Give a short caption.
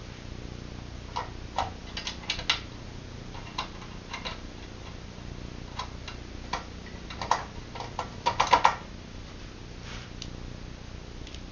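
Scattered light metallic clicks and taps from bolts being fitted and hand-threaded into the shroud of a Tecumseh small lawn mower engine.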